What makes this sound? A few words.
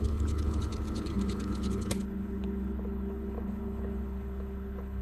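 camcorder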